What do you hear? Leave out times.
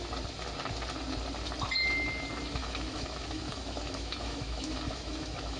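Lemongrass and ginger boiling in water in a stainless steel pot: a steady bubbling with scattered small pops.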